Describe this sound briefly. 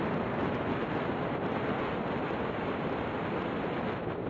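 Loud, steady rush of wind over the microphone of a camera riding on a flying radio-controlled model plane.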